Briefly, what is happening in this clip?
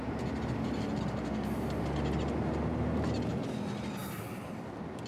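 Truck engine and road noise heard from inside the cab while driving at speed.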